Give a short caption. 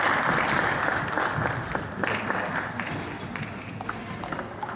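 Table tennis hall din: a dense clatter of celluloid balls striking tables and bats, mixed with crowd noise.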